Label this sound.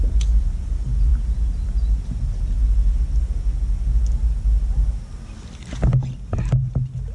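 kayak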